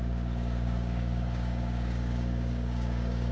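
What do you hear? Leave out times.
Bobcat CT2025 compact tractor's diesel engine running steadily as the tractor works with its toothed front loader bucket.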